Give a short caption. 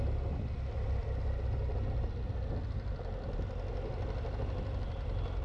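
Motorcycle running steadily while being ridden, with a continuous low rumble of engine and wind.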